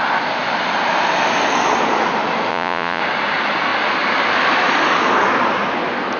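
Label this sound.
vehicle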